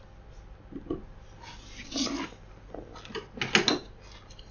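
Light handling sounds of phones on a wooden desk: a few soft knocks and rubs, with the loudest cluster of sharp clicks about three and a half seconds in.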